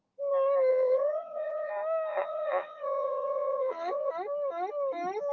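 A long howl starts about half a second in and is held on one pitch for about three seconds. It then breaks into quick wavering swoops, about three a second.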